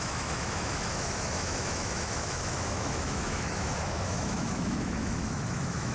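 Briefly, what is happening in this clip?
Skydiving freefall airflow buffeting the camera's microphone: a loud, steady rush of wind with no breaks.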